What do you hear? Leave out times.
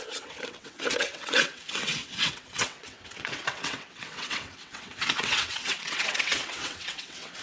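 Paper shop towel rubbing and crinkling as the lifter valley of a small-block V8 is wiped out.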